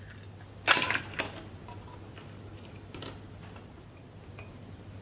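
Plastic clicks and a short clatter from a Blu-ray drive's disc clamp mechanism and disc being handled and moved, loudest about a second in, with a few lighter clicks around three seconds in.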